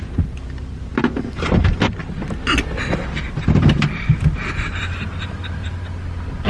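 Car doors being opened and shut: scattered knocks and clicks, with the loudest thump near the end, over a low steady hum.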